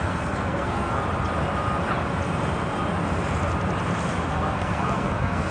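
Steady low rumble of distant road traffic, with a faint thin tone that comes and goes several times.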